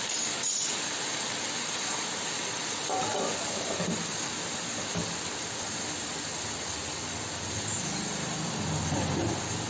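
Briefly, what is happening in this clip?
Cluster beans sizzling steadily in an iron kadhai on high heat as their leftover cooking water boils off, with a steel spatula scraping and clinking against the pan a few times.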